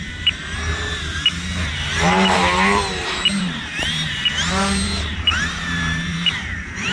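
Motor and propeller of a small RC aerobatic plane hovering nose-up, the whine rising and falling in pitch as the throttle is worked to hold the hover. A short high beep repeats about once a second.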